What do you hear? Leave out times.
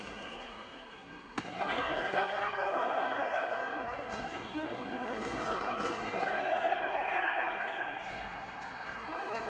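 A futsal ball being kicked and bouncing on the hard court, knocks echoing in a large sports hall.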